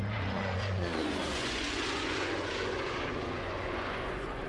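A Douglas A-26B Invader's twin Pratt & Whitney R-2800 radial engines on a low fly-by. The engine drone drops in pitch as the aircraft passes, about a second in, and then turns into a broad engine and propeller noise.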